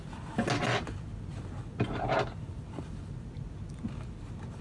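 Small scissors snipping thread tails at the sewing machine after a seam: a pair of sharp snips about a second in, and another couple of short snips around two seconds in.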